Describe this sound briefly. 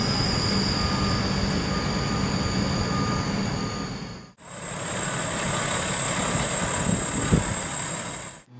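Engines of heavy lifting equipment, a mobile crane and a bucket truck, running steadily, with a high steady whine over the engine noise.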